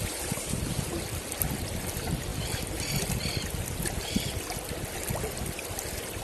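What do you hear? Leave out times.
Shallow mountain river flowing over and around rocks: a steady rush and ripple of water.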